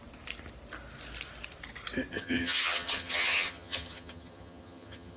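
A small packet being torn open by hand: crinkling and tearing in a few quick bursts over about two seconds, loudest in the middle, ending with a short crack.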